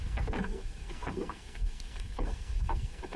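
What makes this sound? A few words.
water lapping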